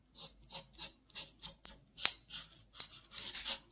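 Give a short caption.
Pen scratching across paper in many short, quick, irregular strokes, as lines are scribbled in.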